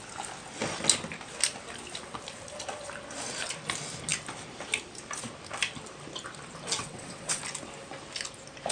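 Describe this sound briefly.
Eating by hand with close, wet sounds: fingers squishing and mixing rice and egg curry on a plate, with chewing.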